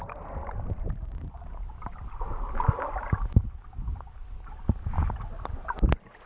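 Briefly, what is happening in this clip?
Water sloshing and gurgling around a GoPro as it moves through spring water, with a low rumble and irregular knocks against the camera.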